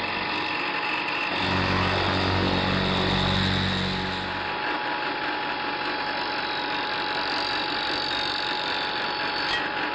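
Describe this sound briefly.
Tormach CNC milling machine cutting metal with an end mill: a loud, steady spindle-and-cutting whine made of several steady tones.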